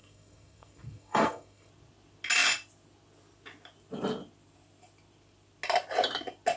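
Small agar jars and their plastic lids knocking and clinking as they are handled on a wooden board: separate sharp knocks about one and two seconds in, the second the loudest, then a quick flurry of knocks near the end.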